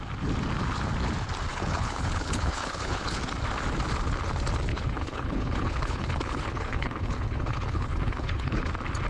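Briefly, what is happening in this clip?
Mountain bike riding down a singletrack trail, heard from a camera on the bike or rider: a steady wind rumble on the microphone, with many sharp clicks and knocks as the bike goes over rough ground.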